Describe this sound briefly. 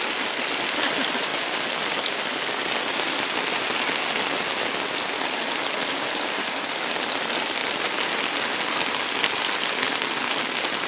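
Heavy rain runoff: a torrent of muddy water pouring down a dirt footpath, making a steady rushing, splashing noise with no let-up.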